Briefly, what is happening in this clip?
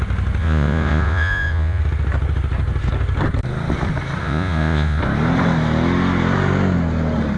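Can-Am Renegade ATV engine revving up and down in repeated bursts under load as it crawls over rocks through a stream gully.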